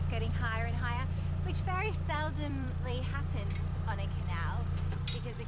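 A narrowboat's engine runs steadily with a low hum under a woman talking. About five seconds in, the hum changes and drops a little in level.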